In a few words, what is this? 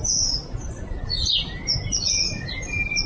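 birds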